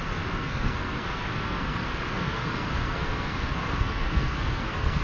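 Steady outdoor rushing noise, with an uneven low rumble of wind buffeting the microphone.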